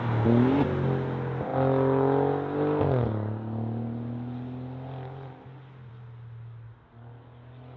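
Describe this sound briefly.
Alfa Romeo Giulia Quadrifoglio's twin-turbo V6 through a Pogea Racing exhaust, coming past under hard acceleration.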